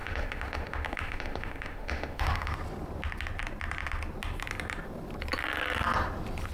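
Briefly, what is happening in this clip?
Typing sound test on an Akko MU01 mechanical keyboard with a walnut wood case, gasket mount, Akko V3 Piano Pro switches and PBT MOA-profile keycaps: a steady, fast stream of keystroke clacks.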